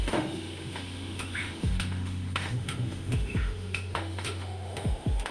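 A utensil stirring food that sizzles in a frying pan, knocking against the pan many times at an uneven pace. Under it runs a steady low hum that stops shortly before the end.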